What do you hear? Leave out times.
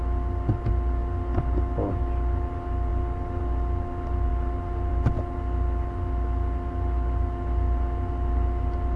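Steady electrical hum with a few steady whining tones from the recording setup, with a handful of faint computer keyboard clicks as text is edited.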